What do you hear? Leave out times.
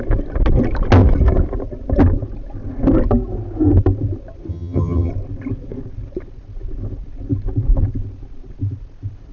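Water moving against an underwater camera housing, a loud low rumbling and gurgling broken by many clicks and knocks as the camera is jostled and a speared fish is handled.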